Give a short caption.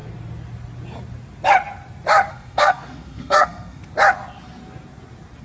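A dog barking: about fourteen short, sharp single barks, irregularly spaced. After them comes a gradual swell and fade of rushing noise with no barks.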